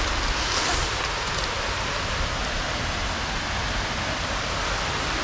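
Steady wind noise on the microphone: a low flickering rumble under an even hiss.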